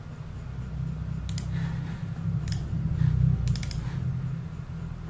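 A handful of faint computer mouse clicks in small groups, over a low steady rumble.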